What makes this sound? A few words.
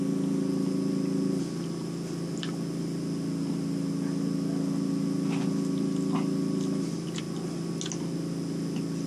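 machine hum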